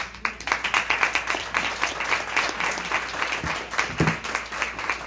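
Audience applauding: many hands clapping at once, starting suddenly and going on steadily.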